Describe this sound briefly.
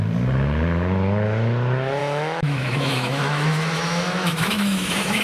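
Rally cars passing one after another on a tarmac stage, their engines revving hard. The engine pitch climbs and falls again and again.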